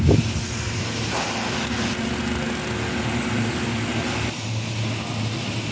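Manual stick (arc) welding: the electrode arc crackling and hissing steadily while tack-welding steel flat bars, with a low steady hum underneath. A short sharp knock comes just after the start, and the hiss thins a little past the middle.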